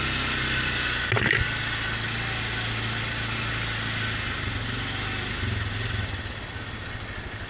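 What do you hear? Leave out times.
ATV engine running at a low, steady speed.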